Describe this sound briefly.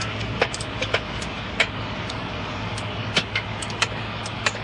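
Hammers striking the steel rail hardware (spikes and tie plates) during railroad tie replacement: sharp, irregular metal clanks, at times several in quick succession. A steady low engine hum runs underneath.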